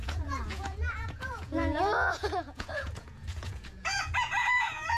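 Rooster crowing: one long cock-a-doodle-doo that starts about two-thirds of the way in, holds and then falls away.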